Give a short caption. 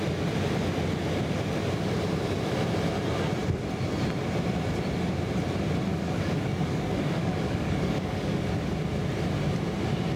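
Steady cabin noise of a jet airliner on descent, heard from a window seat beside the underwing turbofan engine: engine and rushing airflow blending into an even, dense low rumble that does not change.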